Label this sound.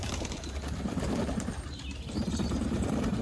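pigeon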